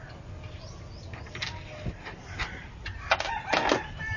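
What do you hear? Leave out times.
A rooster crowing in the background.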